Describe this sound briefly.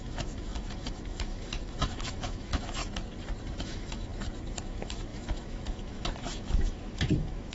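Football trading cards being flipped through one by one from a stack in the hands: faint, quick clicks and slides of card stock against card stock.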